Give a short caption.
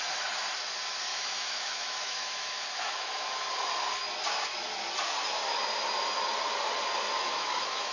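Numatic Charles CVC370-2 cylinder vacuum cleaner's 1000-watt motor running steadily with a whining hiss as its bare hose sucks along the carpet.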